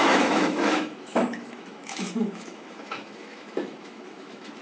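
Plates and plastic bowls clattering on a table as golgappa are dipped and eaten: a loud rustling clatter in the first second, then a few scattered knocks.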